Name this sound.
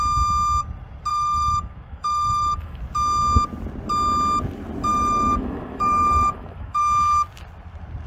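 reversing alarm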